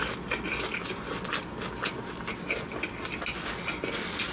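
A person chewing a full mouthful of food with the mouth closed, picked up by a close microphone: soft, scattered wet clicks and smacks.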